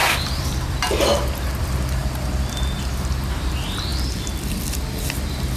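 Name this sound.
food mixing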